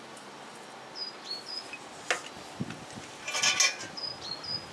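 Metal clinks and knocks from steel grill tongs and charcoal briquettes in a concrete fire pit: one sharp click a little before halfway, then a louder rattling cluster of ringing clinks. Short high bird chirps come several times in the background.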